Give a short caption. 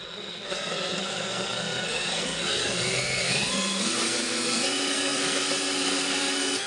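Cordless drill with an auger bit boring a hole through the wall of a plastic stock tank. The motor whine steps up and down in pitch as the trigger is eased, in three runs.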